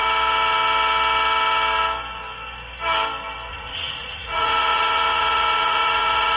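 Multi-tone diesel locomotive horn sounding from the onboard speaker of an HO-scale Atlas EMD SDP35 model with a Quantum sound decoder. A long blast stops about one and a half seconds in and a short toot follows a second later. Another long blast starts near the middle and is still sounding at the end. It is a good horn.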